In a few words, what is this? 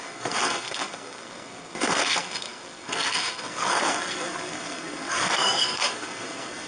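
trampoline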